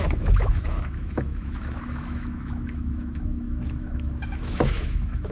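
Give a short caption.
Low rumble of wind and water against a plastic fishing kayak's hull, with scattered knocks and clicks of gear on the hull.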